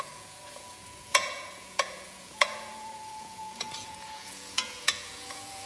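A metal slotted spoon clanks and scrapes against an enamelled cast-iron pot as ground turkey is chopped up and stirred with bell peppers. Sharp knocks come every second or so, several leaving a brief ring from the pot, over a soft frying sizzle.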